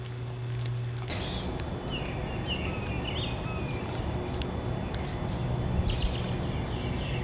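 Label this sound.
birds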